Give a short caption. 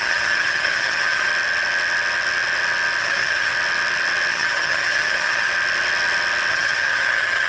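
Paramotor engine and propeller running steadily in flight, a constant high whine over the engine drone.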